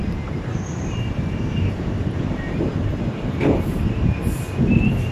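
Outdoor street ambience: a steady low rumble of distant traffic and wind on the phone microphone. Faint thin high tones come and go, with a brief sharper sound about three and a half seconds in.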